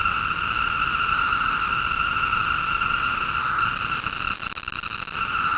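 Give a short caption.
Chorus of 17-year periodical cicadas (Magicicada) in the forest canopy: a steady, eerie drone of massed males calling to attract females.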